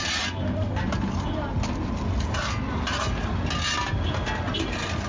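Several short, harsh scrapes of metal shovels against the ground and a metal basin as drain sludge is scooped out, with people talking in the background.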